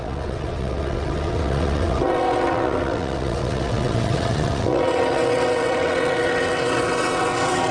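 Freight diesel locomotive's air horn sounding two long chord blasts for a grade crossing, the first starting a little over one and a half seconds in and the second, longer one following after a brief break about four and a half seconds in. Under it the locomotive's diesel engine rumbles as it approaches.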